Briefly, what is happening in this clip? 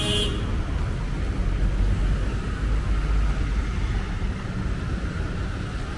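City street traffic.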